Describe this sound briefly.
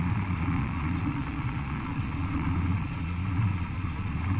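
Small propeller airplane's engine running steadily at low power while taxiing, with propeller and airflow noise.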